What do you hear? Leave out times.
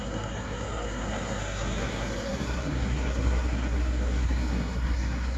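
A Mahindra farm tractor's diesel engine labouring steadily as it tows a loaded trailer round a hairpin bend.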